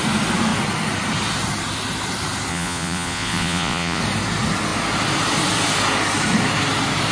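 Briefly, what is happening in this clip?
High-pressure car-wash wand spraying water onto a pickup truck's body and wheels, rinsing off soap foam.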